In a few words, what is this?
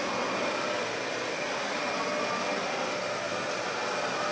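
vacuum cleaner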